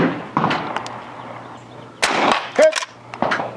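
Reproduction Winchester 1866 lever-action carbine firing: one shot right at the start, then a quick run of two or three shots about two seconds in.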